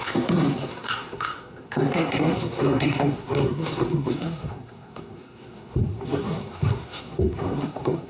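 Pliers clicking and scraping on a metal bathtub drain flange as it is gripped and twisted, in a run of irregular knocks and grinding scrapes.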